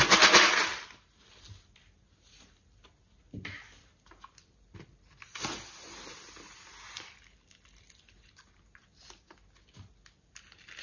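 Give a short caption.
Squeezing sounds from a latex balloon and a plastic piping bag emptied over a glass bowl of slime glue.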